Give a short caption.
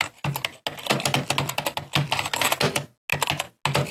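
Computer keyboard typing: rapid, irregular key clicks in short runs separated by brief pauses.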